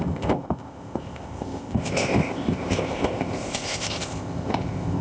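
Sounds inside a car cabin: a few sharp knocks and thumps of someone moving in the driver's seat, over a steady low rumble.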